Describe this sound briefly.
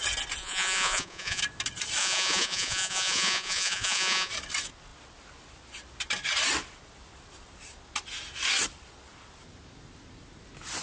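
Steel shovel blade scraping and cutting into sandy soil, trimming the walls of a pit.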